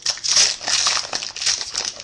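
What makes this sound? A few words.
card pack wrapper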